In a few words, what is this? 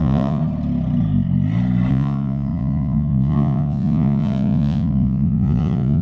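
car engine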